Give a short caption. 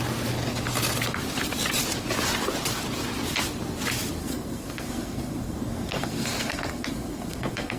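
Scattered light clicks, taps and crinkles of a paper towel and small tools handled on a craft table, as a paintbrush is wiped clean of alcohol ink on the paper towel.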